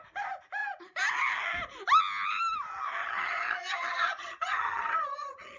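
A boy's high-pitched excited scream: a quick run of short, rising yelps, then a long, wavering scream with a couple of brief breaks that stops just before the end.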